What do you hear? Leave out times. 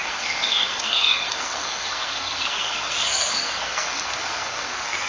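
Steady rush of river water with songbirds chirping and whistling over it throughout.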